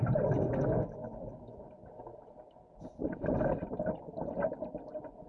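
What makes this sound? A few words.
regulator bubbles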